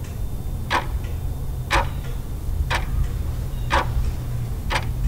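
A clock ticking steadily, one sharp tick a second, each with a fainter click just after it, over a low steady hum.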